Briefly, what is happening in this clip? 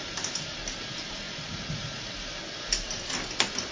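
K'nex ball machine running.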